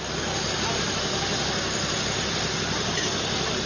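Loud, steady machine noise with a low hum running under it, mixed with indistinct voices of people around.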